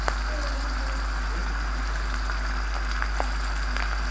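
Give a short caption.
Hot oil sizzling steadily around a red-hot iron ball dropped into a beaker of popcorn kernels, with scattered sharp crackles and pops throughout.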